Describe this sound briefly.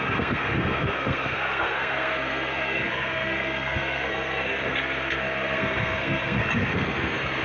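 Steady whir of a CNC lathe running, its pumps and motors going.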